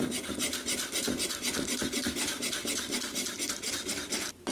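Chinese cleaver finely slicing spring onion into matchsticks on a round wooden chopping block: a quick, even run of light chopping strokes, with one louder knock near the end.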